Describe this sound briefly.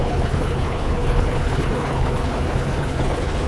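Heuliez GX 317 GNV natural-gas city bus engine running steadily.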